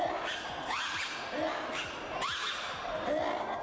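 Lemur mating calls: a series of rising calls, repeated about once a second over a rough, breathy background.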